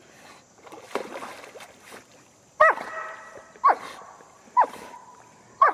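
A dog barking: one softer bark, then four sharp, loud barks about a second apart, each dropping in pitch.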